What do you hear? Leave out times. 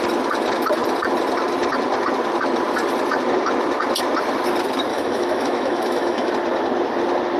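Inside a semi-truck cab on the highway: steady road and engine noise with a low hum.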